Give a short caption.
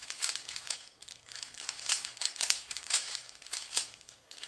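A plastic 3x3 puzzle cube being turned fast by hand: a rapid, uneven run of dry plastic clicks and clacks as its layers snap round.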